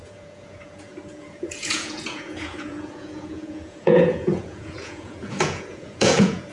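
Plastic ring pudding mould being handled on a table: a soft rustle, then a sharp knock about three and a half seconds in and two smaller knocks near the end.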